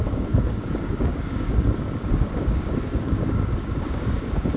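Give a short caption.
Wind buffeting the microphone over water rushing and splashing along the hull of a sailboat under way. A faint steady tone runs underneath.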